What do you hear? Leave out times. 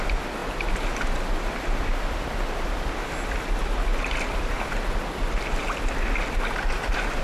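Shallow spring-creek riffle running over gravel, with water sloshing and splashing as someone wades through it. A low rumble of wind on the microphone sits under the water.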